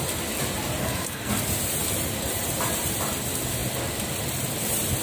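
Steady sizzling hiss of food cooking on a barbecue grill, with a few faint crackles.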